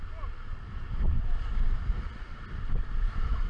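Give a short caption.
Whitewater rapids rushing past an inflatable raft, with wind and splashing buffeting the microphone.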